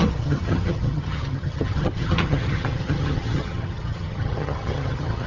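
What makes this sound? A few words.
boat engine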